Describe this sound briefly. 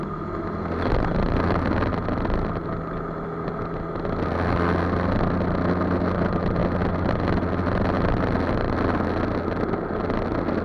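Motor scooter's engine running under way, with wind and road noise.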